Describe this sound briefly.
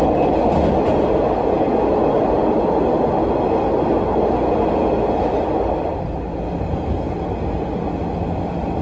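Interior running noise of an MBTA Orange Line Hawker Siddeley 01200-series subway car under way.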